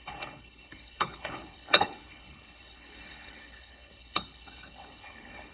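A metal fork clinking against a ceramic bowl as it moves through shredded chicken: three sharp clinks, the loudest about one and a half seconds in, with softer scraping between.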